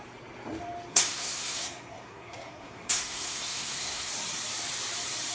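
Air-powered paint spray gun hissing as paint is sprayed: a short burst of under a second, then a long steady spray from about three seconds in. Each burst starts sharply as the trigger is pulled.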